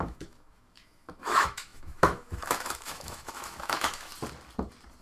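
Plastic shrink-wrap crinkling and tearing, with rustles and a few sharp taps, as hands handle and open a sealed box of trading cards.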